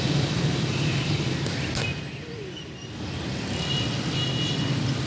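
A single sharp crack about two seconds in, a cricket bat striking the ball in the nets, over a steady low rumble of road traffic.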